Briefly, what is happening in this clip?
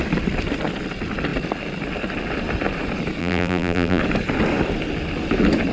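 Mountain bike riding down a dirt trail: a steady rush of tyre and wind noise, with the bike rattling and knocking over bumps again and again.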